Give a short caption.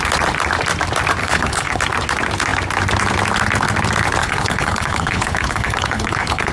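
Audience applauding.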